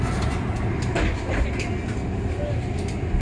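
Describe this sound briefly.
Inside an electric double-decker bus (BYD/ADL Enviro400City) on the move: a steady low rumble of tyres and running gear, with a few short knocks and rattles from the bodywork.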